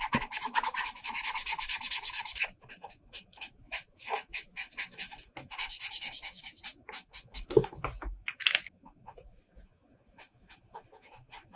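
Felt-tip marker scribbling on paper: fast back-and-forth colouring strokes in two spells, with a single thump about two-thirds of the way in, then lighter, sparser short flicking strokes.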